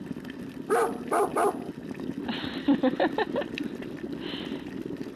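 A dog barks three times in quick succession, followed about a second later by a rapid run of short sounds. A steady low hum runs underneath.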